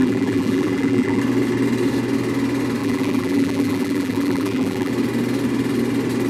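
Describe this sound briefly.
Home-movie film projector running: an even mechanical drone with a thin steady whine.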